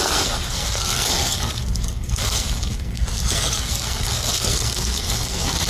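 Clear plastic garment wrap crinkling faintly as the dress inside it is handled, with a few sharper crackles, the clearest about a second in and near the end.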